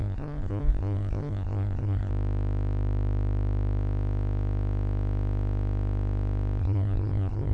Sound effects > Objects / House appliances
Electromagnetic field recording of a Nespresso machine while making coffee. Electromagnetic Field Capture: Electrovision Telephone Pickup Coil AR71814 Audio Recorder: Zoom H1essential